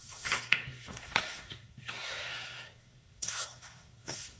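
Round metal cake pan being handled over a countertop: faint scrapes and a few light knocks, with a soft rubbing hiss about halfway through.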